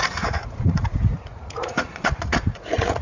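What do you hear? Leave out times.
Stunt scooter rolling and sliding on a rough concrete driveway: the small hard wheels rumble over the surface, with many sharp clacks and knocks from the wheels and deck hitting cracks and bumps.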